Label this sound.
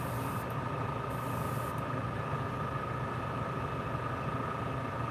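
airbrush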